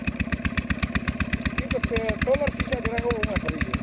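An engine running steadily nearby, a rapid even thumping of about ten beats a second, with faint voices under it.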